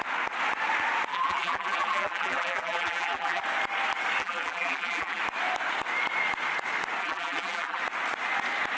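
Audience applauding steadily in an auditorium, with a few voices faintly audible over the clapping.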